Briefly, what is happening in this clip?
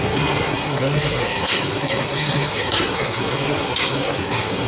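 Ford tractor engine idling steadily.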